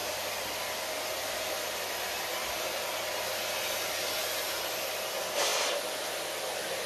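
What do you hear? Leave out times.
Canister vacuum cleaner running steadily with a faint constant hum, while a booted foot stomps on the wooden floor several times.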